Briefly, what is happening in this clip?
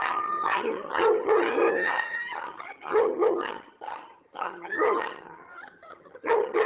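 Rottweiler barking repeatedly, many of the barks coming in quick pairs, with higher-pitched yelps and a few rising whines mixed in.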